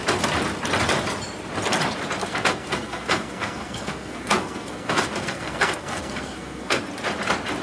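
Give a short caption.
Kobelco hydraulic excavator working under load, its bucket pushing against a large boulder: a steady engine drone with frequent irregular clanks and scraping knocks of metal on stone.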